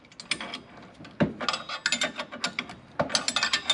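A 7/8-inch box-end wrench turning a nut on a long bolt used as a puller, with groups of quick metallic clicks and clinks, as the bolt draws an old bushing out of a gyrocopter rotorhead.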